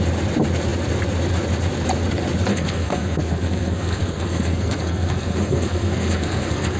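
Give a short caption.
Scattered clicks and knocks of hard plastic and metal parts being handled and set down while a Stanley circular saw's motor is taken apart.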